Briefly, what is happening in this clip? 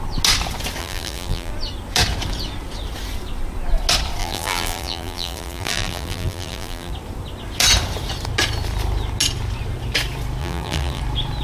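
Hand hoe chopping into stony red soil.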